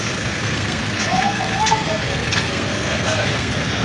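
Steady rumble of a truck engine running, under the voices of people gathered around, with a man's call rising above them about one and a half seconds in.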